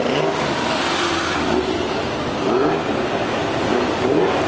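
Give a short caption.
Engines of several classic racing cars running and blipping as they crawl past in a line, engine notes rising and falling one after another.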